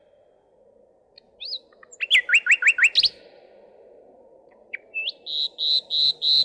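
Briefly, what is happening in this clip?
Common nightingale singing three strophes. The first two are quick runs of rapidly repeated whistled notes, each note sliding down in pitch.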